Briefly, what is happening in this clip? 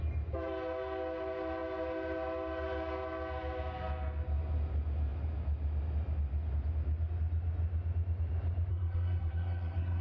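Multi-chime air horn of an approaching EMD diesel freight locomotive sounding long, long, short, long, the grade-crossing signal, over the steady low drone of the diesel engines.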